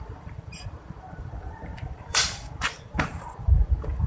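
Eskrima training sticks clacking together in sparring: three sharp strikes in quick succession about halfway through, the first the loudest, followed by a low thud near the end.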